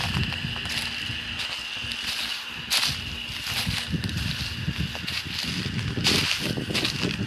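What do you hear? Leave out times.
Outdoor ambience: a steady high-pitched drone.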